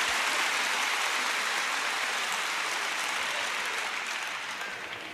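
A large audience applauding, the clapping fading away over the last couple of seconds.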